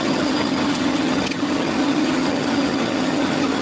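Steady hum of running workshop machinery, a low steady tone over a hiss, with a couple of faint clicks about a second in.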